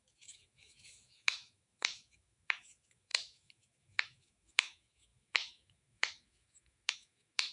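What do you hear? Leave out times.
Bubbles of a silicone push-pop fidget toy being pressed one after another, each giving a short sharp pop.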